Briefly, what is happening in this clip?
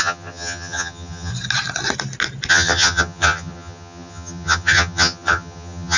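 Trauma shears being handled and put into their belt holster: irregular clicks, scrapes and rustles.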